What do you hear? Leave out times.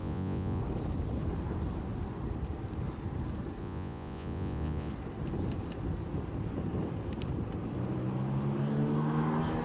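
Road traffic with a steady low rumble.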